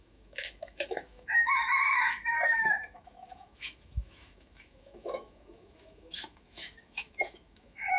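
A rooster crowing twice, once about one and a half seconds in and again near the end, over scattered clinks and knocks of a metal pot and ladle being handled.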